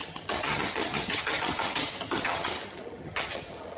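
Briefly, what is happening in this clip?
Airsoft gunfire in rapid strings of sharp clicks and taps: airsoft guns shooting and BBs striking wooden plank walls.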